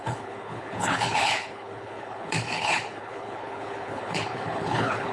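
A kitchen knife and small tomatoes clicking and knocking on a countertop as the tomatoes are cut and set down: a cluster of sharp knocks about a second in, a few more a second and a half later, and lighter clicks near the end, over a steady faint hum.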